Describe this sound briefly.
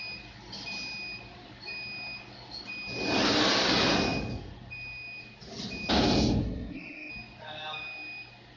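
CNC wheel lathe setting up and starting.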